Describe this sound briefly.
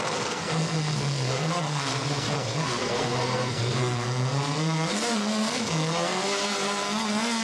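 A World Touring Car Championship racing car's engine heard onboard at full throttle.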